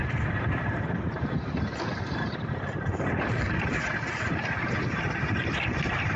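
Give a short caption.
A motor vehicle running steadily on the move, with wind and road noise.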